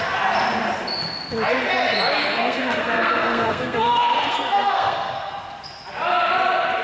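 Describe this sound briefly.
Many players' voices calling and shouting in a reverberant sports hall, with frequent short, high squeaks of sports shoes on the court floor.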